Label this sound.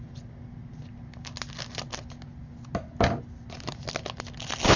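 card pack wrapper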